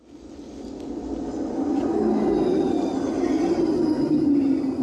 Soundscapes > Urban
final tram 21
finland, hervanta, tram